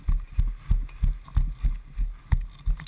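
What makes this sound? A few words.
footsteps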